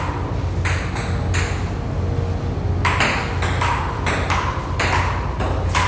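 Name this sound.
table tennis ball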